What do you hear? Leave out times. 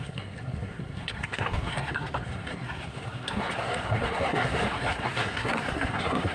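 Shallow stream water trickling and splashing.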